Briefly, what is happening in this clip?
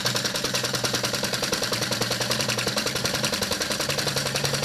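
Small flame-licker (vacuum) engine running steadily, its valve and piston making a fast, even clatter of rapid clicks.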